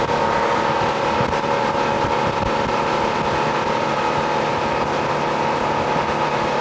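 Mestra 240 speedboat's 250 hp sterndrive engine running steadily at about 4,500 RPM, the boat cruising at around 31 knots: a steady hum with an even rushing noise beneath it.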